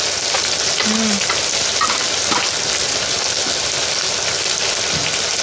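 Duck meat, potatoes and onions sizzling in hot oil in an iron karahi: a steady frying hiss with scattered small pops and crackles, starting after a split second of silence. This is the dry-frying stage, before turmeric and the other spices go in.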